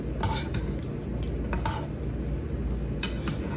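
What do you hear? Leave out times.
Metal spoon scraping and clinking against a frying pan as food is scooped from it: a scattering of short scrapes and taps over a steady low hum.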